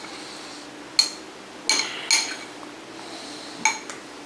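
A metal spoon clinking against a ceramic bowl as food is scooped up, five short ringing clinks, the two loudest close together a little over one and a half seconds in.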